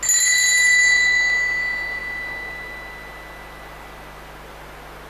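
A small altar bell struck once, ringing clearly and dying away over about three seconds, during the silent Canon of the Mass.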